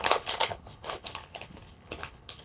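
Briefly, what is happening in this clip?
Small kraft paper sachet crinkling and rustling in the hands as it is worked open: a run of light crackles.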